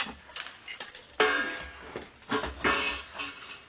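Metal clanking and rattling as an 80cc Kawasaki dirt bike's engine is worked loose inside its frame: a string of irregular knocks, some with a short metallic ring, the loudest about one and a half seconds in and another cluster near the three-second mark.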